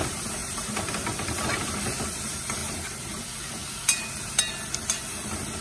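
Crushed smoked herring sizzling steadily in hot oil in a metal pot as a metal spoon stirs it, with three sharp clinks of the spoon against the pot a little after halfway.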